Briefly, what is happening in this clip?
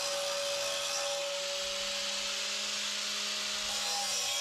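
Handheld angle grinder grinding on quarter-inch steel U-channel, a steady high whine over a coarse grinding hiss.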